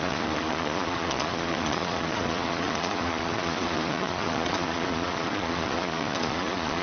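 About five faint, irregularly spaced clicks, like the clicks of someone working a computer, over a steady microphone hiss.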